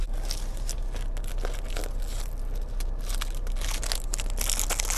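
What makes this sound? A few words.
book pages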